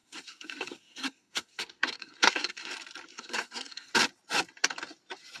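Action figure packaging being worked open by hand: irregular rubbing, scraping and clicking of cardboard and plastic.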